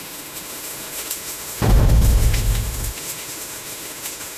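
Water dripping and trickling inside a broken wall cavity, a steady patter of many small drips. About two seconds in, a deep rumble lasts about a second and is the loudest sound.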